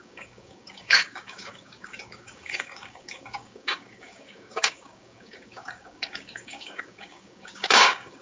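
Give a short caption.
German Shepherd chewing raw chicken.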